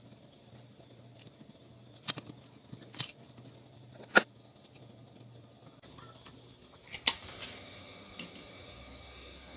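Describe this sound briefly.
Pliers and hand tools clicking, knocking and scraping on the metal amplifier panel of an active speaker as the control knobs are pulled off and the panel is taken apart. The knocks come singly and irregularly.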